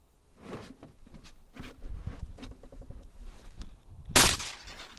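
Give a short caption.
Dry reeds rustling and clicking as a hunter rises and swings a shotgun.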